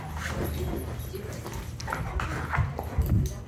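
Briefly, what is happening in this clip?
Two dogs play-fighting.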